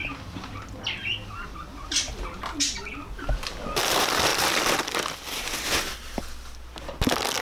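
Plastic bags and food packaging rustling and crinkling as they are handled, in two loud stretches from about halfway through and again near the end, after a few short soft sounds.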